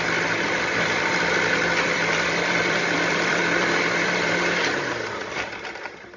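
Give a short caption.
Electric mixer grinder motor running at full speed, grinding soaked almonds and water into a paste in its steel jar.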